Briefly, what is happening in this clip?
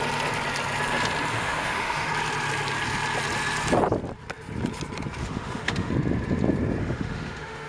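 Yamaha four-stroke outboard motor idling steadily, with its cooling-water stream splashing into the water beside the leg.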